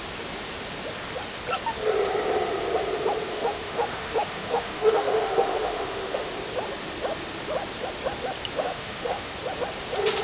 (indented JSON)
{
  "title": "Solec nad Wisłą, Polska - Early spring night on the small lake",
  "date": "2016-04-03 23:50:00",
  "description": "Raw sounds of nature.",
  "latitude": "51.07",
  "longitude": "21.76",
  "altitude": "129",
  "timezone": "Europe/Warsaw"
}